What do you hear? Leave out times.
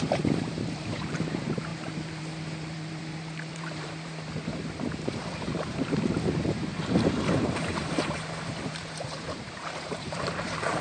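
Lake water sloshing and lapping against the microphone at the waterline.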